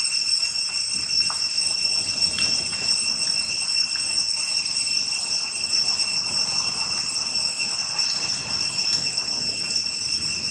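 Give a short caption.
Steady insect chorus, a drone held in several high pitches throughout.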